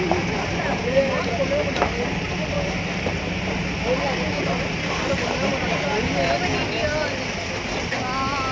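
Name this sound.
bell ding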